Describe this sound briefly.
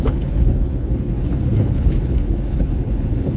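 A car driving, heard from inside the cabin through a dashcam: a steady low rumble of engine and road noise.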